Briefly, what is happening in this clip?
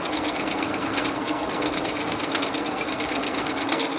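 Steam-powered sawmill machinery running steadily with no load: the circular saw and its drive turning idle, with a steady hum and a fast, even knocking beat.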